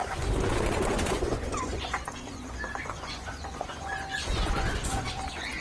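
Indian ringneck parakeets flapping their wings in a brief flurry about half a second in. Scattered short chirps and light clicks follow as the birds settle.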